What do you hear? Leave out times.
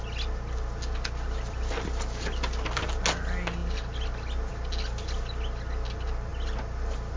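Sheets of printed paper (an order invoice) rustling and crinkling as they are unfolded and handled, in many short irregular crackles over a steady low hum.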